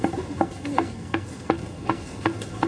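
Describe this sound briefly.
Wooden pestle pounding som tam in a large mortar.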